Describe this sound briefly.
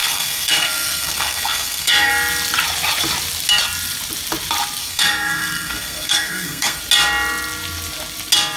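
A metal spatula striking and scraping a metal wok while green beans and eggs are stir-fried.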